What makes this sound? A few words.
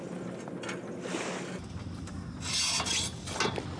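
footsteps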